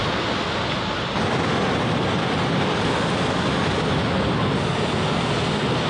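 Steady rushing background noise with no distinct source, stepping up in level about one and a half seconds in.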